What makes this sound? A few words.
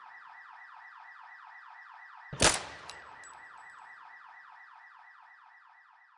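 gunshots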